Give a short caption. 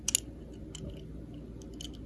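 A few faint clicks and taps of fingers handling a small die-cast toy car.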